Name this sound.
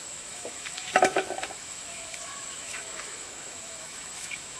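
knife cutting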